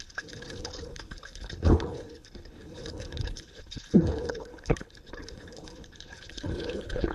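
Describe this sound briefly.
Underwater noise of water moving around an action camera's housing, muffled and gurgling.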